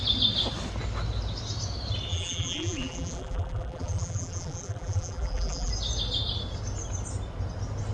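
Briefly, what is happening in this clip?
Birds singing in short repeated phrases of high chirping notes over a steady low background rumble.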